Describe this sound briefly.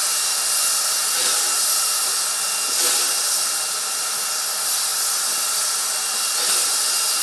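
Steam hissing steadily from the cylinders of steam locomotive NM25, a 1925 NM-class narrow-gauge engine, with a thin high steady tone over the hiss.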